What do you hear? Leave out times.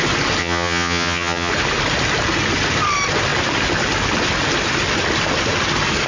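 Steady rush of running water.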